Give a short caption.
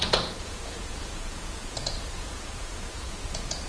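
Computer mouse clicks.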